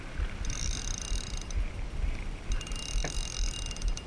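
Spinning reel whirring in two spells of about a second each as a hooked fish pulls on the bent rod, over a steady low rumble of wind on the camera's microphone.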